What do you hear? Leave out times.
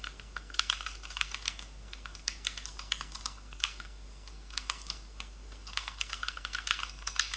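Typing on a computer keyboard.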